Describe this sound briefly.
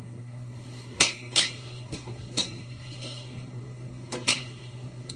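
Metal wok heating over a gas burner, with a steady low hum underneath.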